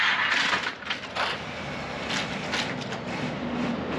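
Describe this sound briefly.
A newly installed manual RV awning being pulled out by hand: its metal arms and roller rattle, clack and click as the fabric unrolls.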